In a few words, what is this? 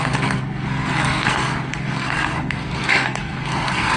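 RC car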